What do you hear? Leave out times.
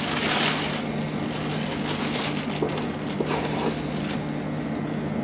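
Plastic flour bag rustling as a measuring cup is scooped through the rye flour.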